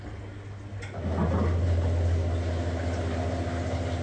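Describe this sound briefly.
1962 Constructa K4 washing machine running a wash cycle: its motor hums steadily as the drum turns and the wet laundry and water churn inside.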